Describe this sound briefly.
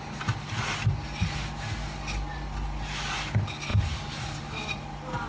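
Wooden rolling pin rolling out dough on a stone countertop: soft rubbing strokes broken by a few sharp wooden knocks.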